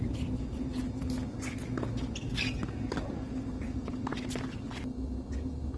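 Tennis rally on a hard court: rackets strike the ball in sharp pops about a second apart, with footsteps and shoe scuffs on the court between them, over a steady low hum.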